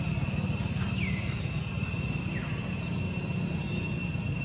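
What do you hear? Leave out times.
Steady insect chorus holding two even high tones.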